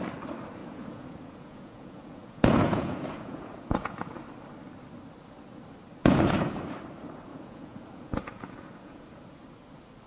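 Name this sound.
fireworks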